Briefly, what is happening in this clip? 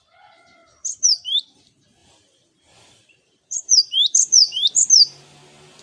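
Cinereous tit (gelatik batu) singing.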